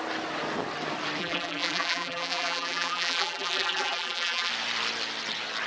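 Supermarine Spitfire Mk XI's Rolls-Royce Merlin V12 engine running as the aircraft flies past, the engine note dropping in pitch as it passes.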